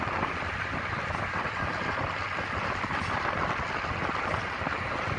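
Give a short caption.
EMD GL18B diesel locomotive running under way: a steady engine drone mixed with wind rushing past the microphone and wheel-on-rail noise.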